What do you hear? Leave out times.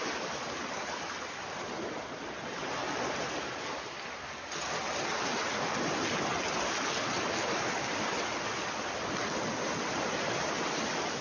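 Mediterranean Sea waves breaking and washing over a flat rock shelf.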